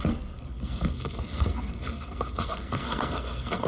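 Cardboard trading-card box and its cardboard insert being handled: scattered light knocks and rustles, the sharpest about a quarter second in.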